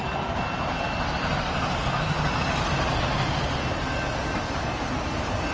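Distant approaching double-headed steam train, Victorian Railways K-class locomotives working hard: a steady rumble and exhaust noise that grows slightly louder about two and a half seconds in.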